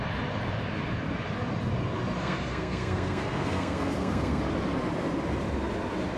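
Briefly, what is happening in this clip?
Jet engines of a Boeing 787 on final approach, gear down, flying low past: a steady loud rushing sound.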